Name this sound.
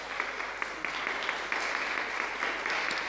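applause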